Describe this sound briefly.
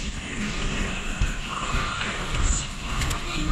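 Outdoor rural ambience heard while walking: irregular low thumps of footsteps and camera movement, with a few short, thin bird calls over a steady background hiss.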